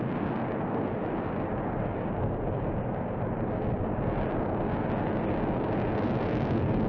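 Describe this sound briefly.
Jet noise from an F-22 Raptor's two Pratt & Whitney F119 turbofan engines as it maneuvers overhead: a steady, loud rumbling roar with occasional faint crackle.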